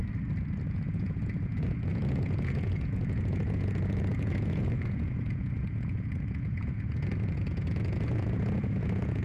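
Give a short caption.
Motorcycle engines running steadily on a group ride, with wind rushing over the microphone.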